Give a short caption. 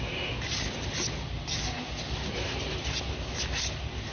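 Magic: The Gathering cards being slid one by one across each other from a hand-held pack, a string of short papery swishes and rubs.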